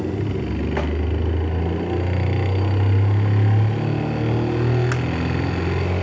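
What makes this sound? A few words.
electric motor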